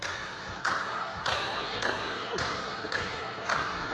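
A volleyball bounced repeatedly on the sports-hall floor before a serve: six or seven sharp, evenly spaced slaps, about one every 0.6 s, each echoing briefly in the hall.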